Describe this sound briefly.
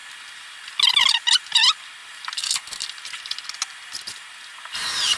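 Workshop handling noises on a workbench: short clicks, knocks and scrapes as boards are shifted and cordless drills and tools are set down.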